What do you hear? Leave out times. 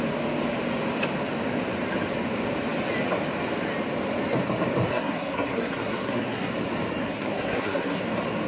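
JCB backhoe loader's diesel engine running steadily as the backhoe bucket works earth in a trench, with several sharp knocks and clanks from the bucket and arm.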